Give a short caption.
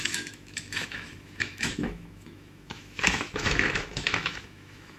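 Dry puppy kibble rattling and clinking against a stainless steel bowl as a hand stirs and scoops it. It comes in several bursts of clatter with short pauses between them.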